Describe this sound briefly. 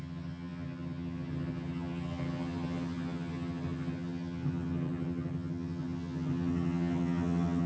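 A motor vehicle's engine passing by.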